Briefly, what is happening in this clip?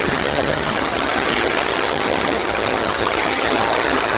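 Fast, high-flow spring creek water rushing steadily, churning around a wader's legs and a D-net held against the creek bed in the current.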